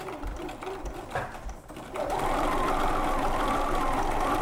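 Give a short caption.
Bernina domestic sewing machine stitching at a steady high speed for free-motion quilting, its motor whine wavering slightly in pitch.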